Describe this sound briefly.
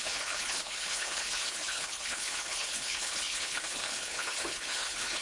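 Partially defrosted chicken breasts sizzling in hot vegetable oil in a large stainless-steel skillet, a steady dense crackle as they brown over medium heat.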